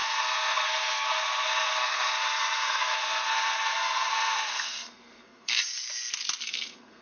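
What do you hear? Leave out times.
Lionel postwar No. 97 coal elevator's small electric motor running steadily with a whine, driving the bucket chain, now fitted with a new top bearing plate to cure its noise.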